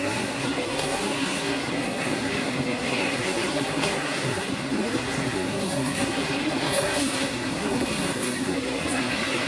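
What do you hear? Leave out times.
Double-stack intermodal train's container well cars passing close by, their steel wheels rolling on the rails in a steady, unbroken rumble with a few steady ringing tones above it.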